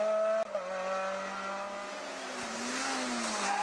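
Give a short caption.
Renault Clio rally cars driven hard up a hillclimb stage.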